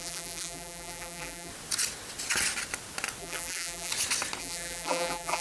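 Paper instruction booklet being handled and leafed through: scattered short paper rustles and soft crackles, with two louder sharp crackles near the end.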